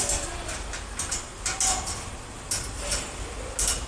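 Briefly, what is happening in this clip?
Irregular small metallic clicks and taps as bolt hardware knocks against a metal bed-frame tube while a bolt and nut are fitted by hand at a joint of a bunk-bed frame.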